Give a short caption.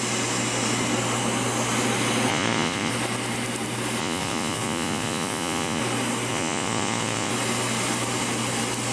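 Laser tattoo-removal machine running during treatment: a steady, blower-like whir over a low hum.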